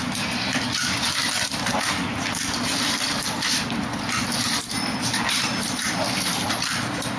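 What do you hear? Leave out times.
Aluminium folding walker clicking and clattering on a concrete walkway as it is lifted and set down with each slow step, many light metallic taps at an uneven pace.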